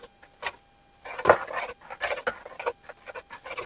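Crushed raspberries being stirred in a pot: irregular light clicks and scrapes of the stirring utensil against the pot, the loudest about one and a half seconds in.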